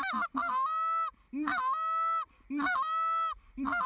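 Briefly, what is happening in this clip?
Loud goose honks in two runs: a quick string of about ten short honks.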